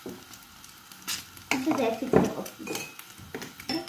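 Egg-soaked bread frying in a pan with a light sizzle, with a spoon stirring and clinking in a glass jar and a few sharp cutlery clicks. A child's voice is heard briefly about halfway through.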